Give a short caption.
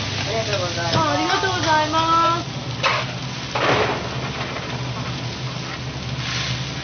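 Okonomiyaki frying on a hot teppan griddle: a steady sizzle.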